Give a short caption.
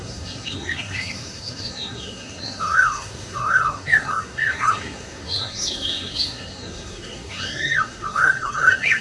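Laughingthrushes calling.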